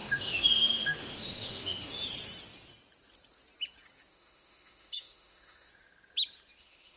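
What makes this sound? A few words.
woodpecker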